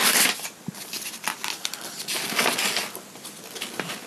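Sheets of paper rustling and crinkling as a stack of printed school worksheets is handled and leafed through, in a few short bursts, the loudest at the start.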